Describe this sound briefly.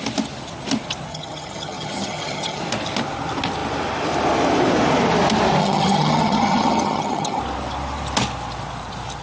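Scattered light clicks and knocks as a sewer camera's push cable is fed into the line.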